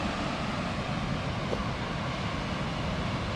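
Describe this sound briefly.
Steady rush of falling water from High Falls on the Baptism River, heard from near the base of the falls.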